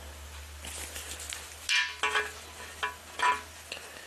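Metal engine parts clinking as they are handled: one sharp clink just before two seconds in, then a few lighter ringing clinks, over a steady low hum.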